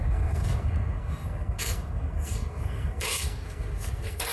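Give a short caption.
Shovelfuls of sand being thrown onto a dump truck's sand load by hand.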